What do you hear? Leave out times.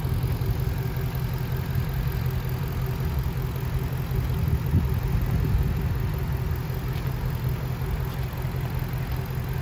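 2018 Shelby GT350's 5.2-litre flat-plane-crank V8 idling steadily with the hood up.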